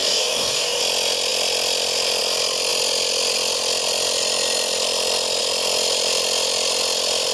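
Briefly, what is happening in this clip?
Small portable air compressor running steadily with a loud buzz, most likely re-inflating the freshly plugged tyre.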